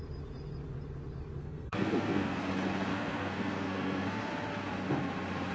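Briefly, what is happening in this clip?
Komatsu D65 bulldozer's diesel engine running steadily under load as it pushes dirt.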